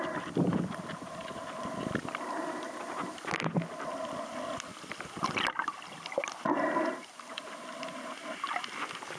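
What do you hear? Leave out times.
Muffled underwater sound through a waterproof camera housing: water rushing and sloshing, with a steady hum that comes and goes. Sharp knocks and brief cut-outs recur throughout.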